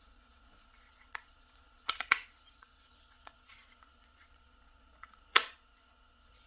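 Sharp plastic clicks and taps as the clear plastic housing and parts of a Gamma+ Ergo hair clipper are handled. There are about five in all, the loudest a quick double click about two seconds in and a single click near the end.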